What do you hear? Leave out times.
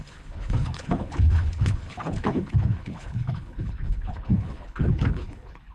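Small boat rocking on open sea: water slapping the hull and wind on the microphone make an uneven low rumble with irregular knocks and thumps.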